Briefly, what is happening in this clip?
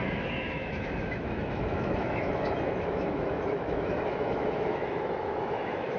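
A freight train headed by two ÖBB Taurus electric locomotives passes at speed.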